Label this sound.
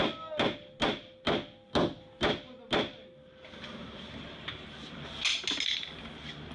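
hammer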